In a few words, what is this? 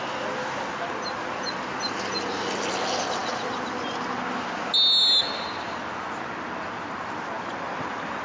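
whistle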